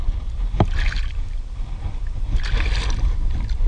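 Shallow water splashing and sloshing as a hand-held bass is lowered into the water and released, in two bursts about one second and three seconds in, with a sharp click just before the first. A steady low rumble runs underneath.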